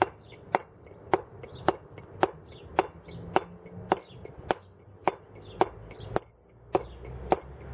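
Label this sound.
mallet and chisel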